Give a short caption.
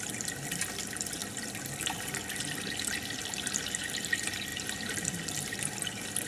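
Aquarium water bubbling and running steadily from an air stone and filter, with a fine crackle of small bubbles bursting.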